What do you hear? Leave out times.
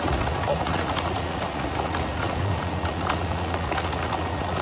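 Rain falling: a faint, steady hiss with many irregular light ticks of drops striking.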